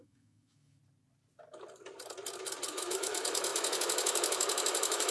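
Domestic sewing machine starting up about one and a half seconds in, picking up speed, then running steadily with a fast, even rhythm as it stitches a seam through fabric.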